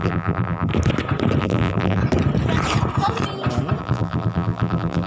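Small motorcycle engine running steadily.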